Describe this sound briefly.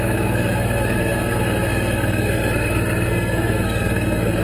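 Suzuki Boulevard C90T cruiser's V-twin engine running steadily while riding at highway speed, heard from a handlebar-mounted camera.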